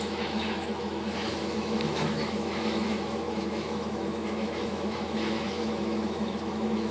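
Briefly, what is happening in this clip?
Aquarium filter running in a turtle tank: a steady electric hum with water trickling and bubbling, and a few faint ticks.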